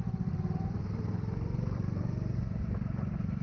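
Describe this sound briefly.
Go-kart engine running at speed, its pitch rising and falling again and again as it accelerates and slows, over a steady low rumble.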